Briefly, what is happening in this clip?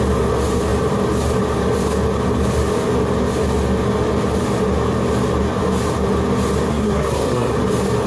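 Electric hair clippers buzzing steadily as they cut hair, with a rapid, crisp rasping from the blades running through the hair.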